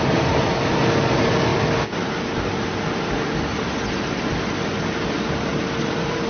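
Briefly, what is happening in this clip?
Loud, steady rushing noise with a steady hum through it, like a running machine or vehicle.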